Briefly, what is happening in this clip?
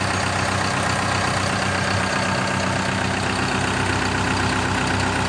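Caterpillar M315D wheeled excavator's turbocharged diesel engine running steadily at idle, heard close up at the open engine bay.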